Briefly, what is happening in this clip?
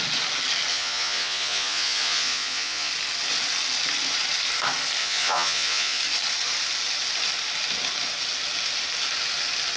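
Chicken wing pieces and onions sizzling steadily in a frying pan while being stirred with a cooking spoon, with a few sharp knocks of the spoon against the pan.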